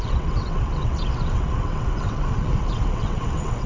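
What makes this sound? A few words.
diesel locomotive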